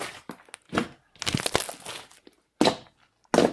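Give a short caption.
Slime being squeezed, pressed and poked by hand: a string of short, sharp clicky pops and squelches from air pockets bursting in the slime, with a couple of brief pauses.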